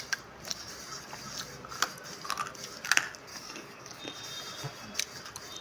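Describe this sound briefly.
Dry edible clay being bitten and chewed: irregular sharp crunches and crackles, close to the mouth.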